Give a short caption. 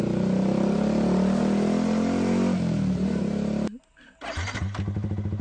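Yamaha YZF-R15 single-cylinder engine running through aftermarket exhausts in two clips. The first idles loudly with a few short throttle blips.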